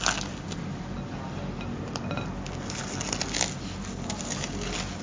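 Plastic cling wrap being peeled off the rim of a glass bowl, crinkling in several bursts, the sharpest near the end.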